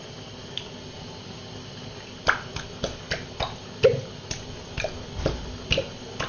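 Plastic ketchup bottle squeezed upside down, sputtering as sauce and air spurt from the nozzle: a run of sharp, irregular pops and clicks starting about two seconds in.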